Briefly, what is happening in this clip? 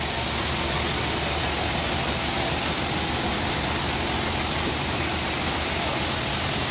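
Band sawmill running steadily, a continuous mechanical din of the saw and its engine while trembesi (rain tree) slabs are fed through it.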